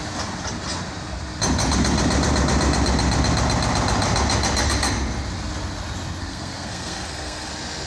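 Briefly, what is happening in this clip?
Hydraulic hammer on a Cat excavator pounding concrete in three spells of rapid blows.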